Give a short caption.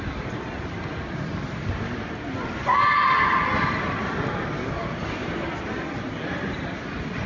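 A karate kata kiai.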